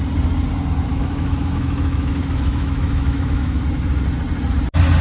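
Steady low hum of an idling engine, heard from inside a car's cabin. It cuts out for an instant near the end and comes back a little louder.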